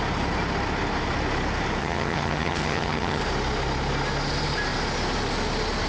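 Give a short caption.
Heavy diesel tractor-trailers running as they creep past in a slow convoy, their engine notes shifting up and down as they move.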